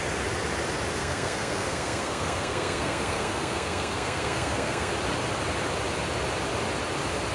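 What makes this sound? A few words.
waterfall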